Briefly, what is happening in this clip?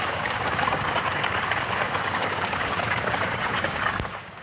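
Continuous dense splashing and slapping of a huge crowd of catfish thrashing at the water surface in a feeding frenzy.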